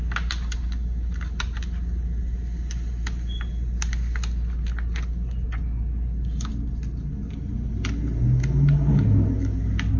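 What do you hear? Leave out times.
Small irregular clicks and crackles from iron-on vinyl being slowly peeled off its carrier sheet by hand during weeding, with fingernails touching the plastic light pad.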